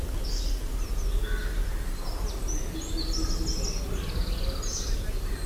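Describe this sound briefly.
Small birds chirping and calling throughout in a lively outdoor chorus.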